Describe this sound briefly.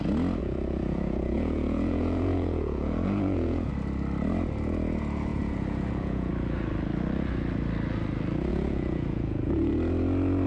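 Honda CRF450R motocross bike's single-cylinder four-stroke engine running hard on a lap. The revs climb and drop again and again as it accelerates and backs off.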